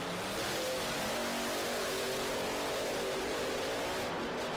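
Monster truck's supercharged V8 engine revving hard under full throttle, its pitch rising and falling. Near the end come sharp pops from pyrotechnics.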